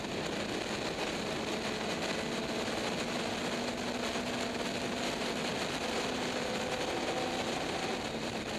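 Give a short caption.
Race car engine under hard acceleration, heard from an onboard camera: its pitch climbs steadily through each gear and drops back at the upshifts, several times over. Heavy wind rush runs under it the whole time.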